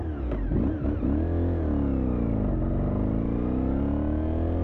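Honda VFR400 NC30's 400 cc V4 engine, its carburettors freshly cleaned, revving in a few quick throttle blips. The pitch then dips and climbs steadily as the motorcycle accelerates away.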